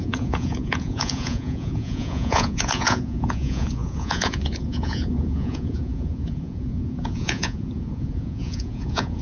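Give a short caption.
Hard plastic clicks and small rattles as hands open a clear waterproof action-camera housing and take the camera out.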